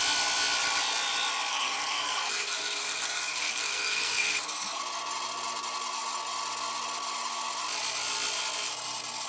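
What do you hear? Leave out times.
Small bench-mounted abrasive wheel grinding a bamboo rod section held against it: a loud, steady grinding over a motor hum.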